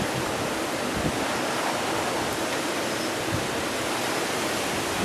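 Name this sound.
wind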